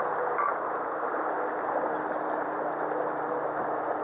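Shallow stream water rushing steadily over a riffle, with two brief sharp clicks about half a second in.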